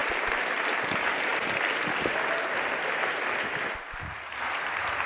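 Conference audience applauding steadily, a dense patter of many hands clapping, dipping briefly about four seconds in.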